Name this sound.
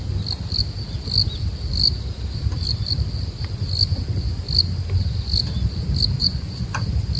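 insect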